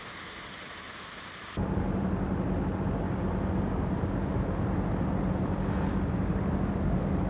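Compressed-air spray-glue gun hissing for about two seconds as it sprays upholstery adhesive, cutting off sharply. After that comes a steady low hum with an even background noise.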